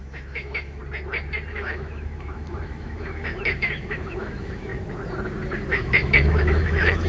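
Frogs calling in chorus: short trains of rapid rattling pulses, several callers overlapping, growing louder toward the end, over a low steady hum.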